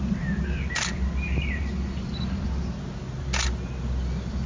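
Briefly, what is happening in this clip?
DSLR shutter firing three single shots.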